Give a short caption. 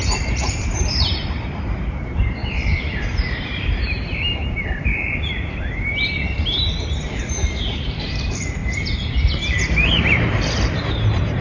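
Songbirds singing as they wake before dawn.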